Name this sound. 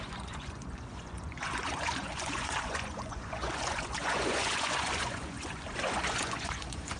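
paddle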